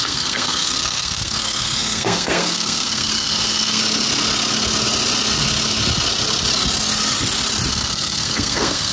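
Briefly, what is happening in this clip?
Agarbatti making machine's electric motor running steadily on a test run, pushing masala paste out through the die after the die hub was tightened.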